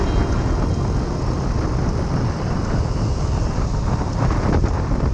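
A vintage 1966 Vespa scooter's small two-stroke engine running under way, largely buried in heavy wind rush over a handlebar-mounted microphone.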